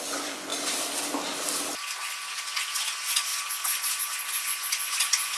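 Hands kneading khoya dough with arrowroot on a steel plate: faint rubbing and squishing of the dough against the metal, with many small ticks and scrapes, busier in the second half.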